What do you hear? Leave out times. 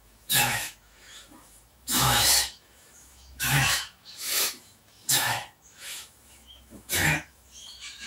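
A man breathing hard during leg-raise ab exercises.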